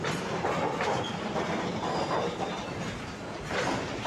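Enclosed car-carrier freight wagons rolling past close by: a steady rumble of wheels on rail, with a few sharp clacks as the wheels cross rail joints.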